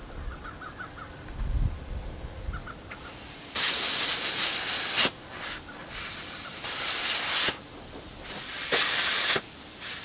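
Metal-cutting torch hissing as scrap iron is cut. A steady hiss starts about three seconds in, with louder hissing spells of about a second each, three times, as the cutting jet is triggered.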